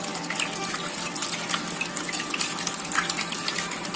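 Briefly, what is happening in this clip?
Water from a homemade cement tabletop waterfall fountain spilling from small pipe spouts and splashing into the cement bowls below: a steady trickle full of small drips and splashes.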